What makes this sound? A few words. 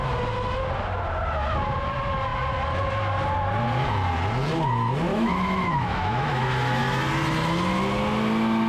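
drift car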